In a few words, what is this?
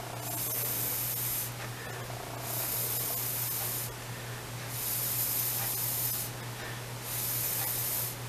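blowing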